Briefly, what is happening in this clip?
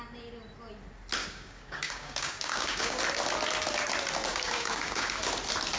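Applause from a room of young novice monks.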